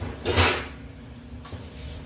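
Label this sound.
handling noise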